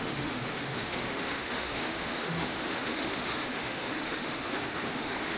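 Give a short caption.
Heavy rain and hail pouring onto paving as a steady hiss.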